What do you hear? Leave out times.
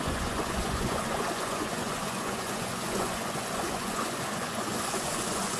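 Mountain river water running: a steady rushing.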